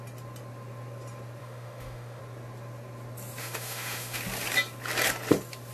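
Bubble wrap and packing paper crinkling and rustling as hands dig into a cardboard shipping box, for about two seconds starting near the middle, ending in one sharp knock. A steady low hum runs underneath.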